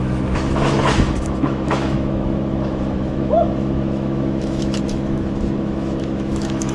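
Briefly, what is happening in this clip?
An engine idling steadily, with scattered short knocks and rustles.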